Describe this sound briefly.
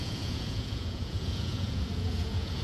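Street traffic noise: cars and motorcycles running close by, a steady low rumble.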